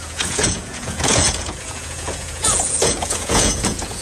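Garbage truck's Curotto-Can arm lifting a plastic wheeled trash cart and tipping it over the hopper, with repeated clattering knocks and bangs as the cart is shaken and slammed to empty it. The truck's engine runs steadily underneath.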